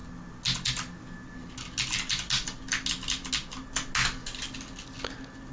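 Computer keyboard keys being typed in short irregular runs of clicks, densest about two to three seconds in, with one louder keystroke a little after four seconds.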